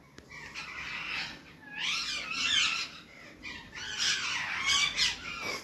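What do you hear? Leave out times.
Rose-ringed parakeets calling in several bouts of wavering, chattering squawks.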